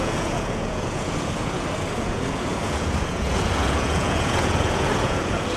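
Street traffic noise: motor vehicle engines running steadily, swelling somewhat louder for a couple of seconds around the middle.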